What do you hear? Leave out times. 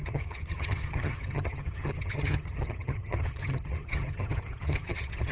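Loud, steady rush of wind buffeting the microphone and water spraying off water skis being towed at speed, with a deep rumble and many small knocks and splatters throughout.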